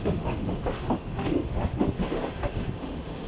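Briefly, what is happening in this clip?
Wheels of a Pakistan Railways passenger coach running over the track through a station yard: a steady rolling rumble with irregular clickety-clack as the wheels cross rail joints and points.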